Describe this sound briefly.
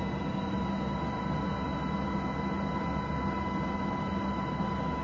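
Steady engine drone of an aircraft, with a constant low hum and a thin high whine that do not change.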